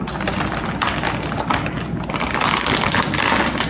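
Plastic bag crinkling and rustling as it is handled while flour is poured from it, in irregular crackles, loudest about two and a half to three and a half seconds in.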